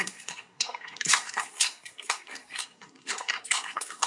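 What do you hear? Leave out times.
Close-miked wet chewing of spicy bibimbap and kimchi.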